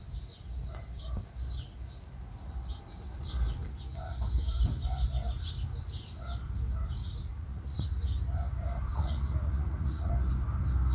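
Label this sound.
bird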